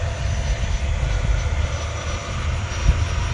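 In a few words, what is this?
RC jet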